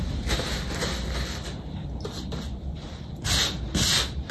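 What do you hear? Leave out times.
Wide flat paintbrush stroking acrylic paint onto a stretched canvas.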